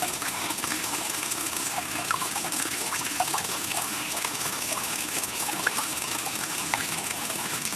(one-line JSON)
{"title": "Rixensart, Belgique - Small stream", "date": "2019-01-20 13:00:00", "description": "Into the Rixensart forest, sound of a small stream during the noiseless winter.", "latitude": "50.72", "longitude": "4.55", "altitude": "90", "timezone": "Europe/Brussels"}